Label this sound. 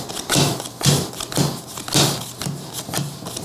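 trading cards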